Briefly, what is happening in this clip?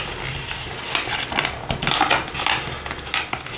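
Sheet of A4 paper being folded and pressed flat by hand: soft rustles and crinkles.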